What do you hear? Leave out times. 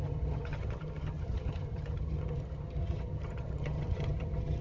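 Cat 259D compact track loader travelling, its diesel engine running steadily under a constant whine, with its tracks rattling over gravel.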